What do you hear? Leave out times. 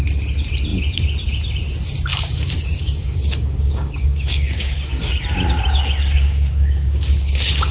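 Woodland ambience.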